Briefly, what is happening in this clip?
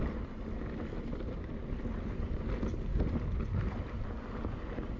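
Wind buffeting a camera microphone over the rumble and rattle of a mountain bike rolling fast down a dirt trail.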